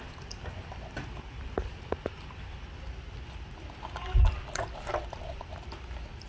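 Baby monkeys picking sweet corn kernels off plates and eating them: mostly quiet, with a couple of sharp clicks about two seconds in and a dull thump past the middle.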